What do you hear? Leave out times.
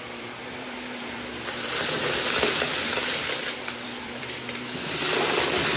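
Shark upright vacuum running over carpet, sucking up a thick scatter of shredded plastic debris that rattles up the nozzle.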